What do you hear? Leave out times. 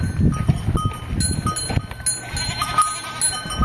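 Cattle moving about a dirt corral, with a bell-like metallic clinking that rings out again and again over a steady low rumble.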